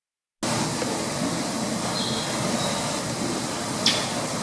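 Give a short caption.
Steady rushing background noise of an indoor tropical bird house.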